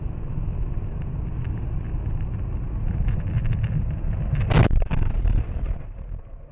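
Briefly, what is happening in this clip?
A car driving, heard from inside: a steady low engine and road rumble.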